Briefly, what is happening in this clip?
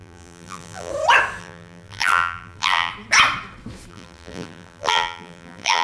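Nine-week-old Boston terrier puppy barking in play.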